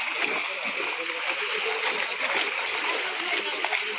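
Many fish splashing and thrashing at the water's surface as they leap against a fishing net, a continuous patter of splashes, with voices in the background.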